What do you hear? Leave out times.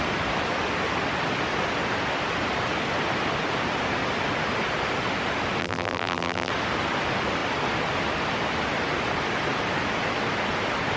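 Steady rushing noise.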